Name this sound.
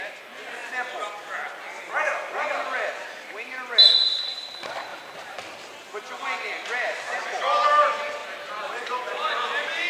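whistle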